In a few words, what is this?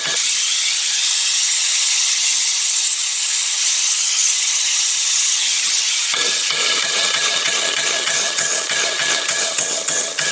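hammer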